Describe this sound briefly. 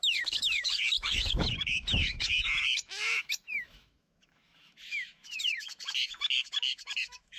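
Mynas at a feeding table calling.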